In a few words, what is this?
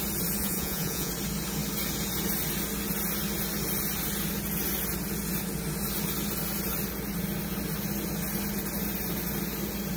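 spray can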